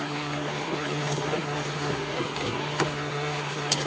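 A steady low hum with a few faint higher tones over it, with a couple of light clicks about three and four seconds in from hands working a rubber shift boot down over a gear lever.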